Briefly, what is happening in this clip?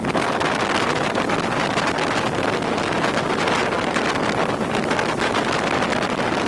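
Steady rush of wind buffeting the microphone and water spray from a motorboat running at speed, with the boat's engine running underneath.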